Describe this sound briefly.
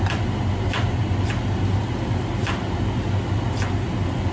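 A knife slicing mushrooms on a wooden cutting board with a few sharp taps.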